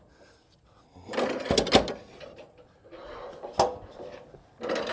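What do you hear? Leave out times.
Wooden boards being handled and shifted on the sawmill.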